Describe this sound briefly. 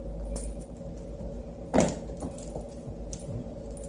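Pocket beagle puppy and kitten playing on a hardwood floor: scattered clicks and scuffles of paws and bodies.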